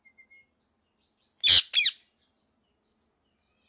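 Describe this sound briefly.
Rose-ringed parakeet calling.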